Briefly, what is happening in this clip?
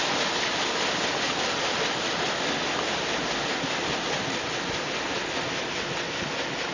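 Stern paddle wheel of a tourist boat churning the lake water as the boat moves off: a steady rushing wash that slowly fades.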